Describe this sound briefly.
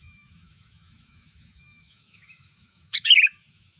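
Sooty-headed bulbul (kutilang) calling.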